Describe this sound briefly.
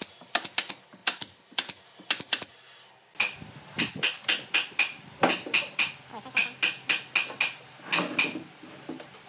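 A brad nailer driving nails into pine boards: dozens of sharp shots in irregular runs, often several in quick succession.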